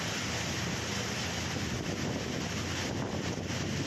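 Fast-flowing floodwater rushing and churning through a street, a steady full roar of water, with wind buffeting the phone's microphone.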